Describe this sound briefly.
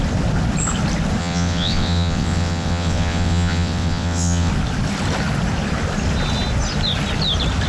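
Riverside ambience: a steady low rumble with a few short, high bird chirps scattered through it.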